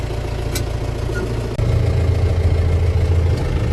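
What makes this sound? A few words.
car engine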